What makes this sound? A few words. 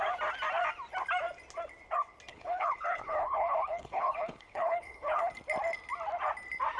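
dog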